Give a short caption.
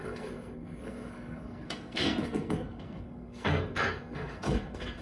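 Metal clanking from a home gym cable machine.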